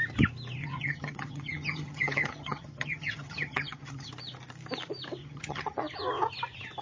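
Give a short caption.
A flock of hens and roosters clucking steadily at close range while they feed, with many sharp taps of beaks pecking the ground close by.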